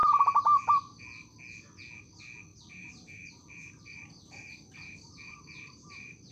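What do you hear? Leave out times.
Zebra dove (perkutut) cooing in short rolling phrases.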